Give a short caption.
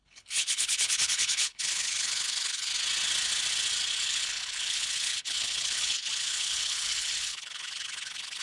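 Wet sandpaper scrubbed by hand along a rusty steel knife blade to take off the rust.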